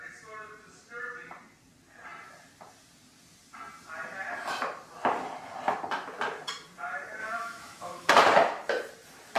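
Baby babbling in short high-pitched vocal sounds, mixed with wooden toys knocking and clattering as a wooden ball-drop box and balls are handled; the loudest clatter comes about seven and a half seconds in.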